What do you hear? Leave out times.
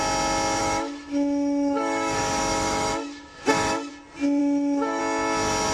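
Nathan M3 three-chime locomotive air horn blowing a series of long blasts of its chord.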